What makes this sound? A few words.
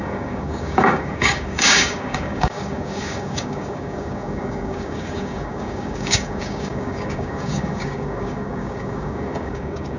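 drill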